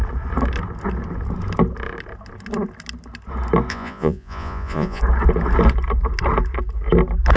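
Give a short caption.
Water sloshing and moving around a camera held in the water, muffled, with scattered clicks and knocks and low rumbles that swell and fade irregularly.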